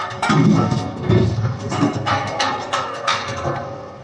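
Potatoes thudding and clattering irregularly inside a stainless-steel French fry cutting machine as they are fed in and sliced into strips, over the steady hum of the running machine.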